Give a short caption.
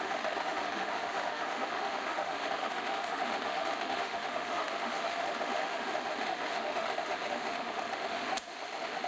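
TV-6 school metal lathe running steadily with the carriage on power feed, a continuous mechanical whir of the gear train and feed drive.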